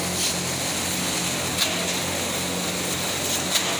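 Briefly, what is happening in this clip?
Automatic rotary paper reel-to-sheet cutting machine running steadily with a low hum.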